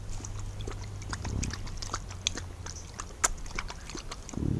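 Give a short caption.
Mountain lions making mouth sounds at close range: a steady run of soft wet clicks and smacks as the mother laps at the creek and a kitten mouths her neck.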